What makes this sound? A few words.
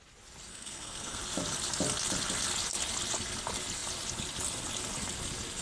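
frying food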